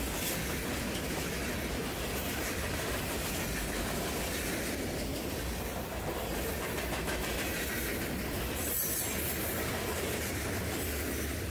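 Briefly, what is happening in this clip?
Freight cars of a passing manifest train (tank cars, gondolas, a flatcar) rolling by at close range: a steady, loud rumble of steel wheels on rail with the clickety-clack of wheels over rail joints.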